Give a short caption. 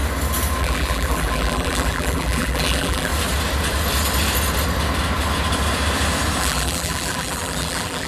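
Norfolk Southern diesel locomotives working at low speed while shunting a freight train: a steady low engine throb, with the cars' wheels clattering over rail joints.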